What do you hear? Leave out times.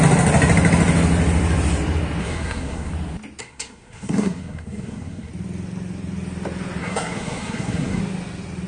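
Honda Vario 125 scooter engine running, with a rough sound from the CVT area.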